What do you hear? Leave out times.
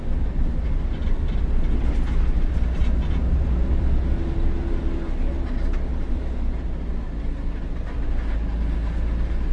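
Old bus running on a steep, winding road, heard from inside: a heavy low engine rumble whose note rises and falls repeatedly as it pulls.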